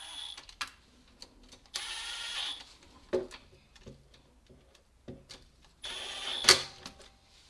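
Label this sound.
power drill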